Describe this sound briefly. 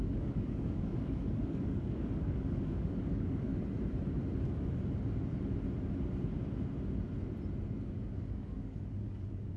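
Boeing 737-900 on its landing rollout, heard from inside the cabin.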